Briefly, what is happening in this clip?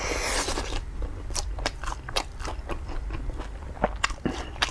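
Close-miked eating of spicy fried skewers.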